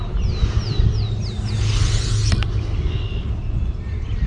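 A wild bird singing a quick run of about six high, downslurred notes, followed a little before two and a half seconds in by a single sharp click, over a steady low rumble.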